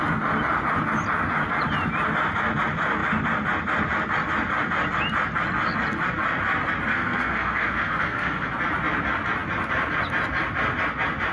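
HO-scale model steam locomotives pulling a freight train: a fast, even chuffing beat, about three pulses a second, slowly growing fainter as the locomotives draw away.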